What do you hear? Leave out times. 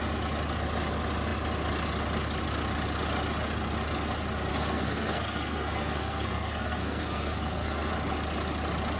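Truck-mounted borewell drilling rig running steadily while drilling: a loud, unchanging drone of the rig's engine and air compressor, with the rushing noise of air blowing rock cuttings out of the bore.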